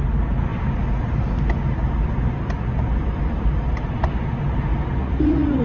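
Steady low hum inside the cabin of a stationary Chevy Malibu, with a few light clicks. Near the end comes a short hum that falls in pitch.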